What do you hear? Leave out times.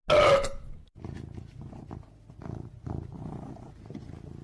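A short, loud, high-pitched cry.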